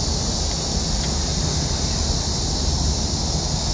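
Steady high-pitched insect chorus, with a low rumble of wind on the microphone underneath.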